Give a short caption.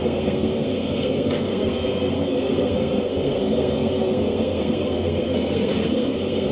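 Steady, loud roar of a blacksmith's forge running, with a few faint metal clinks.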